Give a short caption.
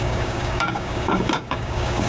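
Cast iron skillet knocking and clanking against a plate and a steel shelf as cornbread is turned out of it.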